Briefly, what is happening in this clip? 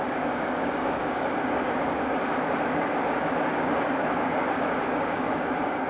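Class 47 diesel locomotive's Sulzer twin-bank 12-cylinder engine running steadily while the locomotive stands at the platform.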